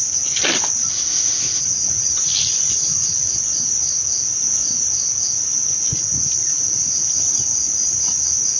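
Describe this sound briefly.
Steady high-pitched chorus of forest insects, unbroken throughout. A few brief rustles and knocks sound over it.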